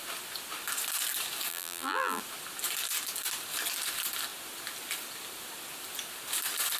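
Crinkling of a plastic snack packet and the crunch of Mini Cheddars cheese crackers being bitten and chewed, in scattered sharp crackles. A short hummed 'mm' about two seconds in.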